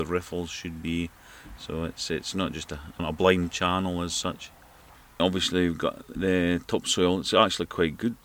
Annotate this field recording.
Field interview with Scott McColm, digger driver, who is reameandering a section of the Eddleston Water in the River Tweed catchment in the Scottish Borders. Scott talks about different types of land drainage and the qualities of silt, clay and gravel in the flood plain.